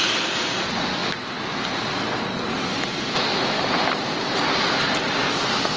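A short metallic clatter as a wire drying rack is handled, then steady factory background noise with a few faint handling clicks.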